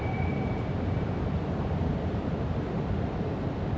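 Steady rushing ambience of an empty underground MRT platform, with a faint high whine that fades out about a second in.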